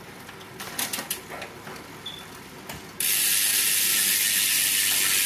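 The Shimano 105 11-speed drivetrain of a Sava X-Five carbon road bike is turned by hand, giving sparse mechanical clicks and ticks. About three seconds in, a loud steady hiss starts suddenly and covers them.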